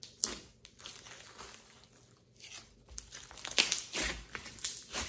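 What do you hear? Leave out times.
Hands kneading, stretching and pressing a thick clay-mixed slime full of floam beads.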